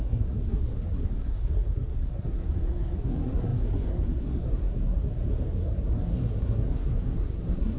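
Pipistrel Alpha Trainer's Rotax 912 engine and propeller running during the landing roll on the sand, heard as a loud, steady rush mixed with wind noise.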